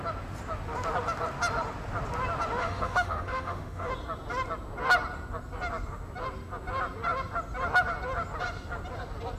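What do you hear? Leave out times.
Canada geese honking, many overlapping calls in a loose chorus.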